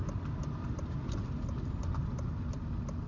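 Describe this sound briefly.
Car-interior driving noise: a steady low rumble of engine and tyres on the road.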